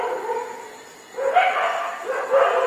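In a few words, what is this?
dog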